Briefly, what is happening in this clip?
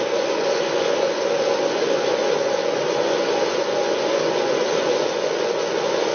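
Tap water from a bathroom faucet running steadily into the sink basin.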